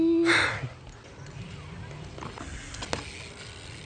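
A man's drawn-out shout holds one pitch and stops about two-thirds of half a second in, followed by a short breathy exhale. After that there is only faint outdoor background with a couple of light clicks.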